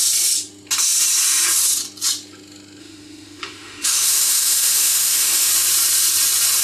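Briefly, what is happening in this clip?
Tiny homemade disc sander running with a steady motor hum while a piece of hardwood is pressed against its sandpaper disc, giving a loud sanding hiss.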